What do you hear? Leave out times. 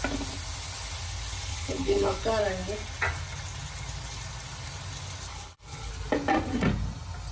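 Cut flat beans (chikkudukaya) frying in oil in a nonstick kadai with a steady low sizzle. A wooden spatula stirs and scrapes them, with occasional light taps against the pan.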